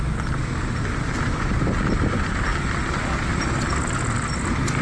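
Steady low rumble of wind on a chest-mounted microphone, mixed with the tyres of a Honda U-Be Cross electric scooter rolling over a gravel path while it rides along.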